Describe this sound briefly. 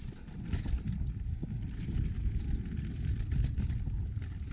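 Mountain bike rolling fast down a dirt singletrack: a steady rumble of tyres on dirt and roots, mixed with wind buffeting the microphone.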